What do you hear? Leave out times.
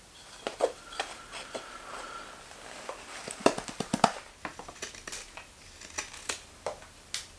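Straight carving knife slicing shavings off a green maple spoon handle.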